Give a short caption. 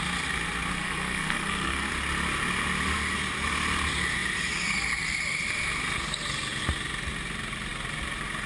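Go-kart engine running steadily, heard from a camera mounted on the kart, with engine speed rising and falling a few times and a steady rush of wind and tyre noise. A few brief thumps stand out.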